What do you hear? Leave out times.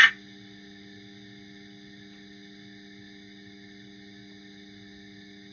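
Locomansounds SD10 DCC sound decoder in a Minitrix N-scale LNER A4 Pacific model sounding its steam whistle through the model's small speaker: a short toot.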